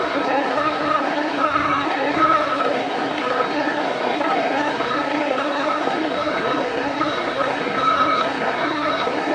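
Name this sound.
reversing alarm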